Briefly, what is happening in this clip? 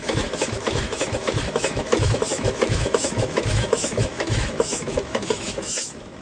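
Early-1900s hit-and-miss engine running, its big flywheels spinning, with a fast, steady mechanical clatter that dips briefly a few times.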